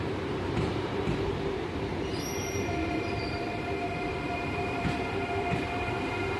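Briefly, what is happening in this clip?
A TER 2N NG double-deck electric train running along the platform with a steady rumble, its wheels clicking over rail joints.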